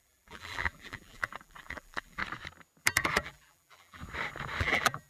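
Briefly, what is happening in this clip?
Irregular knocks, clatters and scraping right at a small tricopter's onboard camera as the craft is jostled against a surface.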